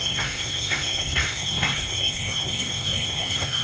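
Steady high-pitched insect chorus, typical of cicadas in tropical woodland, made of several unbroken shrill tones. Four faint short clicks come in the first two seconds.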